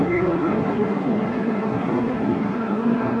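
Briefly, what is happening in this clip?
Inside a JR East 205 series electric motor car, the MT61 traction motors and gearing whine steadily over the rumble of wheels on rail as the train runs at speed. The whine's pitch eases very slightly lower.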